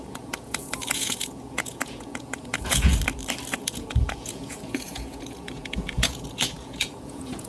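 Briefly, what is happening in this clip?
A tiny glass vial and a small clear plastic container being handled on a wooden tabletop: scattered clicks, taps and light scrapes.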